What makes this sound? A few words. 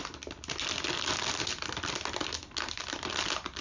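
plastic bag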